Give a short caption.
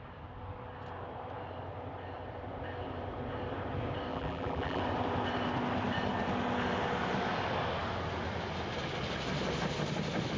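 NJ Transit ALP-45DP locomotive and its coaches passing close by with a loud rumble and wheel noise.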